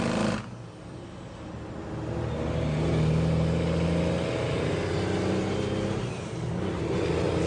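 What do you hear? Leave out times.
Heavy truck's diesel engine heard from inside the cab.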